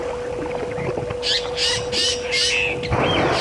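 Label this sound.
elephant splashing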